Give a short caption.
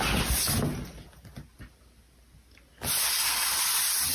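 A hand rubbing and brushing over the surface of an inflatable kayak.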